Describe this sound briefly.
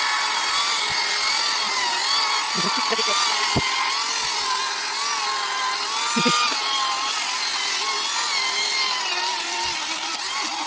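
Electric handheld rotary tool (drill or grinder with an abrasive brush bit) sanding carved birch wood. Its motor whine wavers in pitch as the bit is pressed into and eased off the wood.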